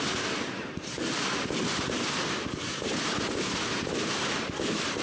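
Fireworks finale barrage: shells going off in quick succession, overlapping bangs and crackling several times a second with no pause.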